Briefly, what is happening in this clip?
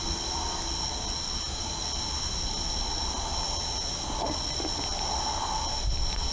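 Night insect chorus, a steady high trilling at several pitches at once.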